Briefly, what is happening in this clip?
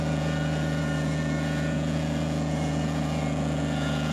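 Compact tractor engine running steadily while the tractor is driven slowly up onto a trailer; its hydraulics have failed, leaving it with no power steering.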